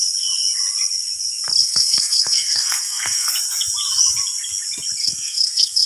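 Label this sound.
insects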